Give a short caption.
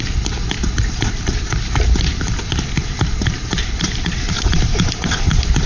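Running footsteps on wet paving stones, a quick regular train of steps, over a low rumble.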